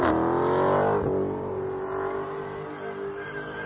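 Purple Dodge Charger Hellcat's supercharged V8 revving high while the rear tyres spin in a smoky burnout donut. The engine pitch dips briefly just after the start, climbs back over the next second, then holds high and steady as it grows a little quieter.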